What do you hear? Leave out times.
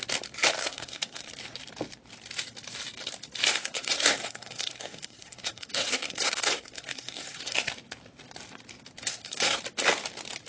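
Foil trading-card pack wrappers being torn open and crinkled by hand, with the cards inside being handled, in irregular rustling bursts.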